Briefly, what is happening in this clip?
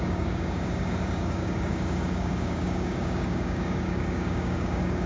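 Large machinery engine running steadily at a constant pitch.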